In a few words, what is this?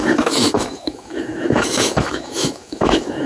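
footsteps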